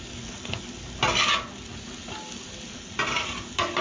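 Food sizzling on a Blackstone flat-top griddle, with a metal spatula scraping across the steel cooktop as tortillas are lifted and folded: one scrape about a second in, then several quick scrapes near the end.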